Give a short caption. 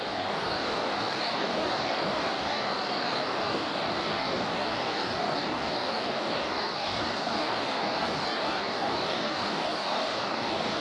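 Geyser erupting, a steady rush of splashing, boiling water and hissing steam from the vent.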